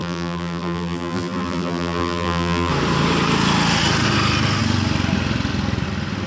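A motor vehicle's engine passing by, its noise swelling to a peak about three and a half seconds in and then fading away.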